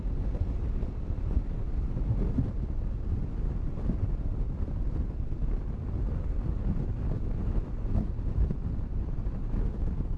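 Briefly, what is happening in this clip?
Wind rushing over a motorcycle rider's camera microphone at road speed: a steady low rumble, with the motorcycle's engine and tyre noise underneath.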